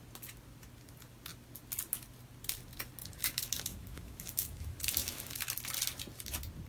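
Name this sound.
candy wrapper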